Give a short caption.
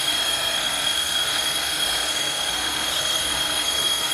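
Jet dragster turbine engines (Pratt & Whitney) running at idle with a steady high-pitched whine over a broad rush.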